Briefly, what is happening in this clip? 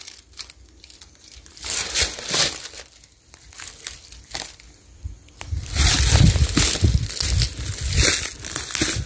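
Footsteps crunching and rustling through dry leaf litter and debris, in irregular bursts with short quiet pauses between.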